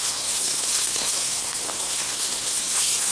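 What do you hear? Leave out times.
Ice skate blades gliding and scraping on ice.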